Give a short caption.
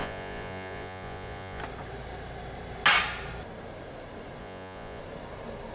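Tabletop charcoal grill being set up: a few light clinks.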